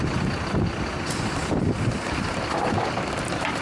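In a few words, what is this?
wood fire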